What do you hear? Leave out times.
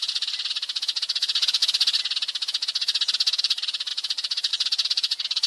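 Dense, continuous chattering chorus of many sparrows chirping together, a flock-calling lure recording.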